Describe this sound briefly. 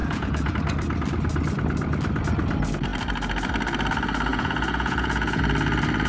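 Single-cylinder diesel engine of a two-wheel walking tractor running with a quick, regular chugging beat.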